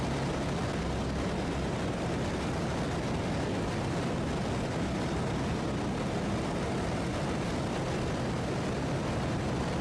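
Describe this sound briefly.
Just Aircraft SuperSTOL XL's engine and propeller running steadily in flight: a low, even drone under a steady hiss.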